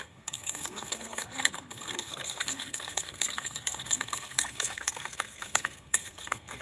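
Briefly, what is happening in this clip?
A metal spoon beating egg and powdered sugar in a stainless steel bowl: a quick, uneven run of clicks and scrapes of the spoon against the bowl.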